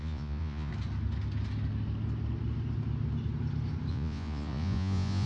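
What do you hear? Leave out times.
The fading rumble of a departing freight train.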